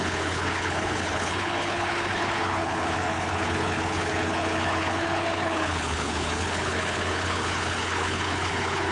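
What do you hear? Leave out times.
Diesel engine of a Komatsu D31P small bulldozer running steadily as it pushes and spreads dirt, a constant low hum with a few higher tones whose pitch rises and dips slightly at times.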